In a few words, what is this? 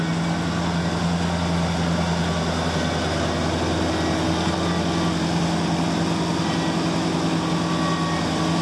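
tractor engine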